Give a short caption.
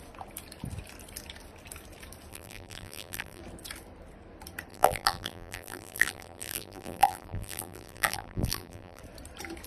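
Clear blue glitter slime being kneaded and squeezed by hand, giving irregular wet pops, clicks and squelches as air pockets break.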